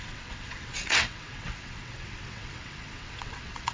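A single sharp clack about a second in, as a tool or part is handled on a phone-repair bench. Near the end come a few faint small ticks as a precision screwdriver is set to the screws of the phone's frame.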